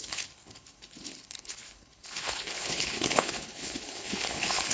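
Dry leaf litter and grass rustling and crinkling faintly under hands working at the forest floor, with a few small clicks. It grows louder from about two seconds in.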